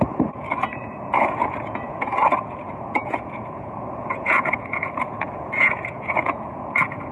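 Steel shovel digging into rocky river gravel, with irregular sharp knocks and short scrapes of metal and rocks on stone, over a steady rush of river water.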